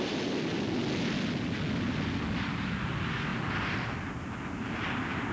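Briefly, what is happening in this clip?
Jet fighter engine in full afterburner on a takeoff roll.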